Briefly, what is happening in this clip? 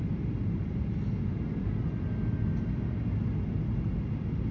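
Steady roar of jet engine and airflow noise heard inside the cabin of a Boeing 737-800 descending on approach with its flaps extended.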